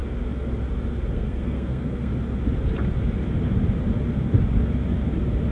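Mini Cooper S 2.0-litre turbo engine and road noise heard from inside the cabin, a steady low hum, with a short knock about four seconds in.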